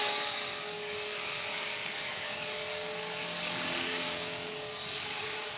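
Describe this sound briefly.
Blade 450 electric radio-controlled helicopter in flight: the steady whine of its motor and spinning rotors, swelling louder and fading several times.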